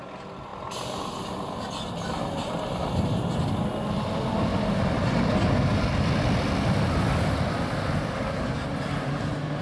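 Scania R480 tractor-trailer's inline-six diesel engine driving past, growing louder to a peak around the middle and easing off toward the end, with tyre noise on the road. A hiss starts suddenly about half a second in and dies away over the next few seconds.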